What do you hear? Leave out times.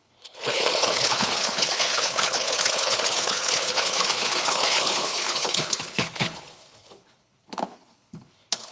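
Ice clattering and cracking as it is knocked out of homemade ice-maker containers and dumped into a bucket. It comes in three long runs.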